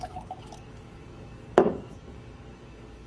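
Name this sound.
pouring liquid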